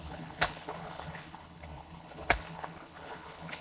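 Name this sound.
hoe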